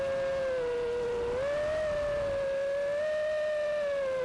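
FPV racing quad's Dragonfly Hurricane 2207 KV2500 brushless motors spinning three-blade 5-inch props, a loud steady whine heard from the onboard camera. The pitch dips and climbs again a few times as the throttle changes.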